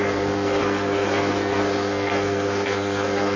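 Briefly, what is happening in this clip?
Aquarium pump humming steadily.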